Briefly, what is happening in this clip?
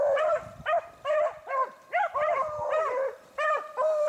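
A pack of beagles baying and howling with no letup, several voices overlapping, as the hounds run a rabbit's scent trail.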